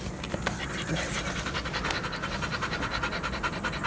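A black Labrador retriever panting quickly and evenly, faint.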